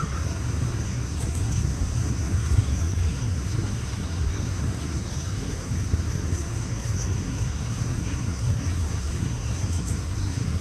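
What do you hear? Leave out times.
Outdoor ambience by the water: a steady low rumble under a steady high-pitched whine.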